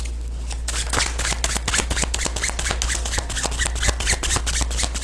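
A tarot deck being shuffled by hand: a rapid run of card flicks that starts about half a second in.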